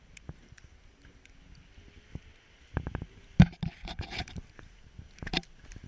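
Irregular knocks, scuffs and thumps of handling noise from a camera carried by someone walking on a snowy pavement, over light wind on the microphone. The loudest thump comes about three and a half seconds in.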